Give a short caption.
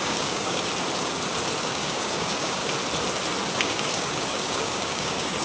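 Heavy rain falling steadily: a dense, even hiss with scattered sharper drop ticks.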